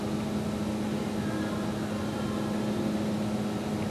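Excavators' diesel engines running with a steady drone and a constant low hum; no crashes of debris are heard.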